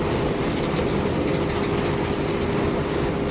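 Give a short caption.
Inside a moving bus: the engine drones steadily over road and tyre noise, with a constant whine and occasional rattles.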